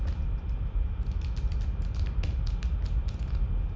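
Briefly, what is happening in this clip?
Typing on a computer keyboard.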